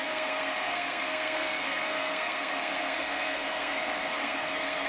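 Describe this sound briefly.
Large homebuilt 3D printer running a print: a steady whir of fans and motors with a few constant tones.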